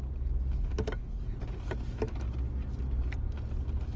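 Steady low drone of a Jeep Gladiator's 3.0-litre EcoDiesel V6 turbodiesel crawling over a rutted dirt trail, heard from inside the cab. A few sharp knocks and rattles come through, mostly between one and two and a half seconds in.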